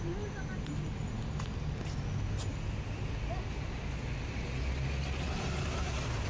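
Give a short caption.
Road traffic.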